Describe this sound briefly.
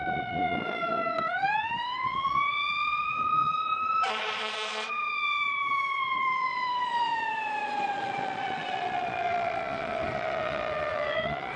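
Fire engine siren wailing, its pitch sweeping slowly down and up in long cycles.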